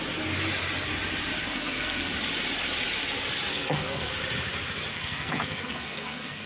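Two sharp knocks on the wooden hull of a dugout canoe as a wet cast net is stowed in it, about three and a half and five and a half seconds in, over a steady hiss.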